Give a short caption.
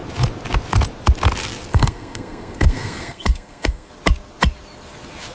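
A blade chopping raw meat.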